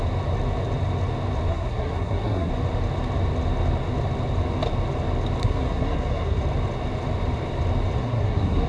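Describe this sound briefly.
Steady rumble of airflow and engine noise inside the cockpit of a Dassault Falcon 50EX business jet on approach, its three turbofans at low power, with a faint steady high whine above it.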